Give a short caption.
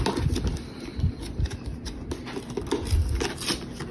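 A cardboard gift box handled and opened by hand: scattered taps, scrapes and rustles of the cardboard, uneven and irregular.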